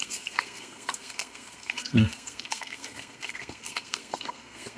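Dogs chewing and licking steamed sweet potato from a hand: small soft wet clicks and smacks. A short low thump about two seconds in.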